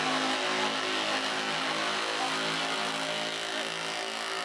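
Gasoline engine of a Dodge Ram pickup running hard at high revs under load as it drags a weight-transfer sled in a truck pull, its note holding fairly steady with slight wavering.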